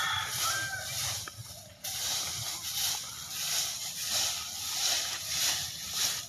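Dry fallen leaves rustling and scraping under a short grass broom, swept in quick repeated strokes about twice a second.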